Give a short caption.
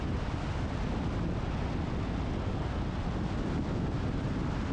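Steady, deep rumble of road and wind noise from a moving car, with no sudden sounds.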